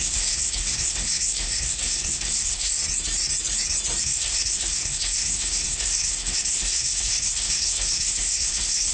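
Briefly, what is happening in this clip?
Single-bevel steel knife stroked back and forth on a wet whetstone, a steady rhythmic scraping, as one section of the right-side bevel is ground to raise a burr on the opposite side.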